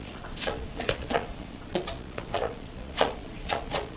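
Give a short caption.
Soft, irregular clicking of tenor saxophone keys and pads as the player silently fingers notes without blowing, in near silence.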